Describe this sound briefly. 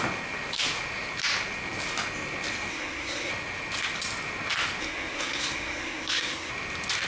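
Footsteps crunching over broken concrete and debris littering the floor of an earthquake-damaged house.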